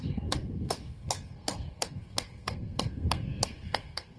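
Small hammer striking the clamped mould of an exothermic grounding weld in quick, even sharp metallic taps, about three a second and a dozen or so in all.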